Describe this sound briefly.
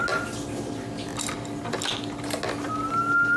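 Plastic toys on a baby activity jumper clicking and rattling as they are grabbed and knocked.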